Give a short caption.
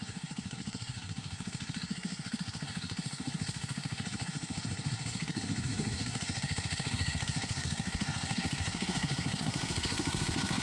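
10.5 HP Sanedo three-wheeled mini tractor's engine running under load as it pulls a cultivator through the crop rows, with a rapid, even beat.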